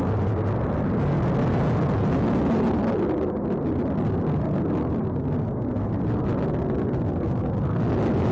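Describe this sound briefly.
Lockheed Martin F-22 Raptor's twin Pratt & Whitney F119 jet engines in flight.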